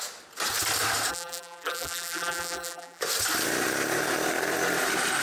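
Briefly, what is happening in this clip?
A 1971 Arctic Cat Panther's 303 Wankel rotary engine being cranked by its pull-starter: four hard pulls, each a sudden chugging turnover.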